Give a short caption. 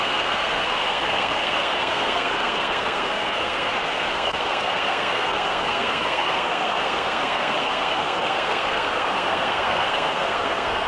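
Steady, even outdoor hiss with no distinct events, strongest in a high band.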